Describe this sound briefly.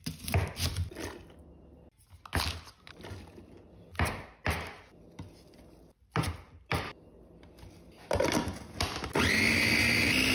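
Scattered knocks and taps.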